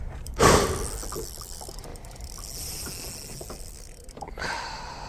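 Handling noises in a fishing boat as a freshly landed pike is dealt with: scattered light clicks and rattles of gear, with one loud, short burst of noise about half a second in.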